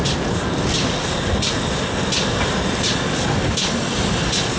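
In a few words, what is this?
steam locomotive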